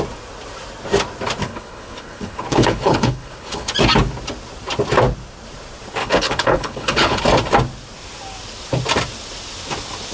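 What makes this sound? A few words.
handling noise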